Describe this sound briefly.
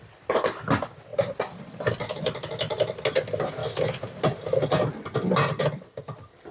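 Corn kernels popping in a popcorn machine's pot with a 12-volt motorised stirrer: a dense crackle of pops over a steady hum.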